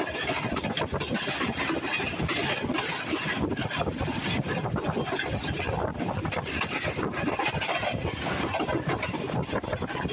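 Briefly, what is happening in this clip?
Moving passenger train heard from an open coach doorway: a steady, loud rumble and rattle of wheels running on the rails, mixed with rushing air.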